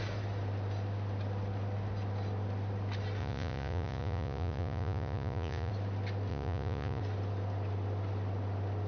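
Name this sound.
tractor engine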